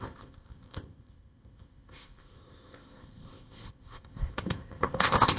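A utility knife scraping and cutting at plastic packaging, with a sharp click about a second in. Near the end comes a fast run of crackling clicks, the loudest part.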